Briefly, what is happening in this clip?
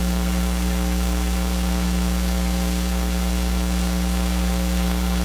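Steady electrical mains hum with a faint hiss, unchanging throughout, with no other sound.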